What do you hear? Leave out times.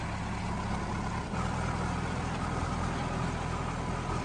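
JCB 3DX backhoe loader's diesel engine running under load, rising and falling in speed as the front bucket pushes and levels soil, with a steady high whine over it and a few knocks.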